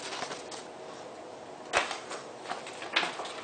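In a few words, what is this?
paper rustling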